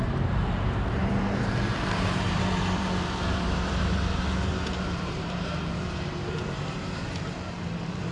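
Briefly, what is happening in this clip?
Urban road traffic: a motor vehicle engine running steadily close by, a low hum over general traffic noise.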